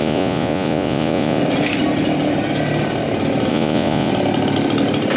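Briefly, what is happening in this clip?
Petrol chainsaw running steadily while cutting wood.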